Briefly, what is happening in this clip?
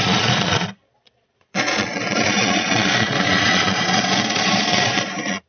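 Hot-tipped pen-like tool being dragged across polystyrene foam, melting grooves into it: a loud, continuous noise over a steady low hum.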